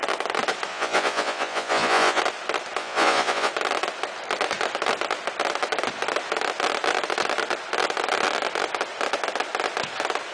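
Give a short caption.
Dense barrage of aerial fireworks: shells bursting with a continuous rapid crackle and many overlapping bangs.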